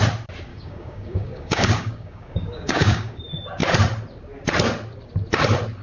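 Pneumatic nail gun firing six times, roughly once a second, each a sharp crack as it drives a nail into pine boards.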